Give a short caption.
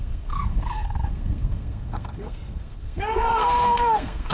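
Wind on the microphone with calls.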